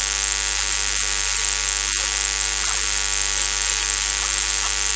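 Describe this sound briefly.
Steady electrical mains hum and buzz with background hiss, a constant drone of many evenly spaced overtones that does not change.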